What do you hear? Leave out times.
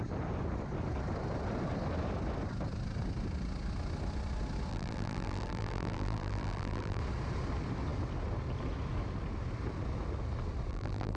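Sodi RT8 rental kart's engine running hard at racing speed, heard close up with heavy wind rush over the microphone.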